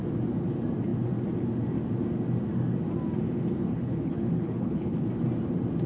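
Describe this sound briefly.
Steady low cabin drone of an Airbus A380 in flight, the rush of airflow over the fuselage mixed with its Rolls-Royce Trent 900 engines. A few faint clicks come through it.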